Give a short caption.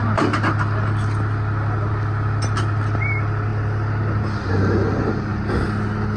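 Rear-loader garbage truck's engine running steadily.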